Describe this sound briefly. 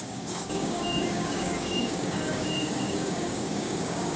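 Foltex AT230 BH towel and garment folding machine running with a steady mechanical rumble from its conveyors, broken by sharp clacks from the folding and stacking mechanism.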